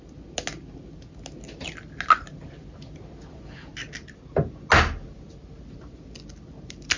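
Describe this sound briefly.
Two eggs cracked and opened into a glass mixing bowl: a few sharp knocks.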